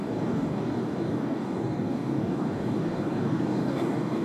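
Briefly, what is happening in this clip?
Passenger jet's engines at takeoff power, heard from inside the cabin as a loud, steady rush through the takeoff roll and climb-out.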